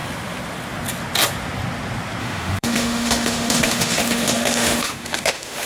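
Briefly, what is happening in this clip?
Skateboard wheels rolling on concrete.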